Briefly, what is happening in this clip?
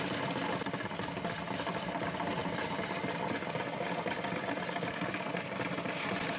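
Meat grinder grinding salted pretzel sticks, a steady dense grinding and crushing noise.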